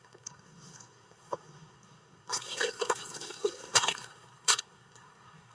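Boiled bottle-gourd greens and their cooking water tipped from an aluminium pan into a perforated aluminium colander: water splashing and draining from about two and a half seconds in. A few sharp knocks on the metal come through the splashing.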